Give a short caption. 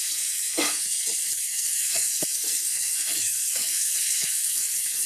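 A spatula stirring and scraping crumbled paneer and bottle-gourd stuffing around a nonstick pan, with irregular scrapes and taps over a steady sizzling hiss of the mixture cooking in oil.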